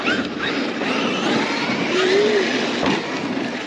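Traxxas X-Maxx electric RC monster trucks driving over loose dirt jumps, with a steady scrabbling of tyres and motor. One sharp landing thud comes about three seconds in.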